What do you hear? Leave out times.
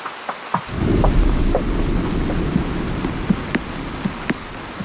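Steady rain falling, with individual drops ticking sharply on a nearby surface.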